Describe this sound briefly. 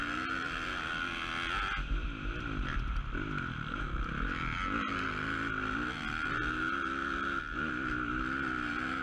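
Dirt bike engine ridden hard on a motocross track, its revs rising and falling again and again as the rider works the throttle over jumps and through turns, with wind rushing over the helmet-mounted camera.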